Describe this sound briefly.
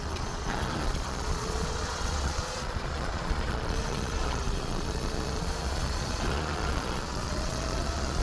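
Electric racing kart at speed, heard on board: heavy wind and road rumble, with the electric motor's faint whine rising and falling in pitch as the kart accelerates and slows.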